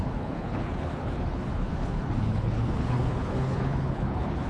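Steady city street traffic noise: a continuous rumble of vehicle engines, with a low engine hum standing out briefly in the middle.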